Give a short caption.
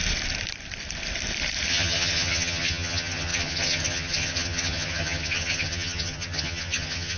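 Specialized Demo 7 downhill mountain bike running fast over wet, muddy trail: tyres hissing through mud and water, with a stream of small crackles and clicks from mud spray and the bike rattling, over a low rumble of wind buffeting the microphone.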